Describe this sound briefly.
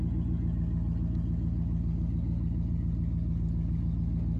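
Ram pickup truck's engine idling loud and steady, close by.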